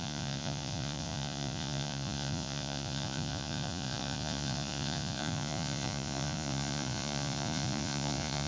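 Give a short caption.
1977 New Holland Clayson S1540 combine harvester running steadily while harvesting winter barley.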